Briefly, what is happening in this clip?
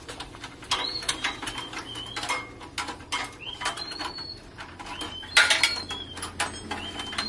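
Irregular sharp clicks and knocks of hand-tool work on a jeep being stripped down.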